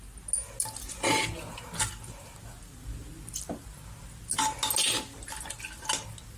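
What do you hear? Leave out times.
Steel serving spoon clinking and scraping against a steel biryani pot as chicken masala gravy is spooned onto the rice, with the wet gravy dropping onto the rice layer. A few short bursts of clinking.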